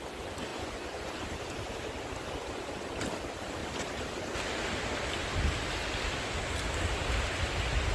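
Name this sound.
stream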